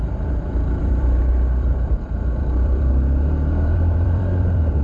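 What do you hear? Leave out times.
Off-road vehicle engine running as it is ridden along a dirt trail.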